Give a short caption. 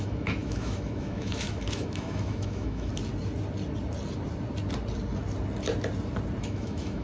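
Knife slicing and scraping through raw beef as a hindquarter is deboned: soft, irregular cutting sounds.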